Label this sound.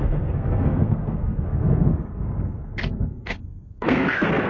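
rumble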